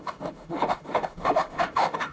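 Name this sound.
scratch-art stylus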